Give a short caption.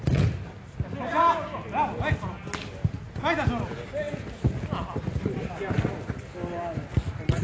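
A football being kicked and bouncing on an artificial-turf pitch, heard as a string of sharp thuds.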